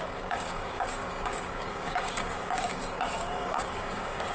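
A steel spoon clicking lightly against a melamine spice plate and bowl, about two sharp clicks a second, some with a short ring, as powdered spices are scooped and tipped into gram flour.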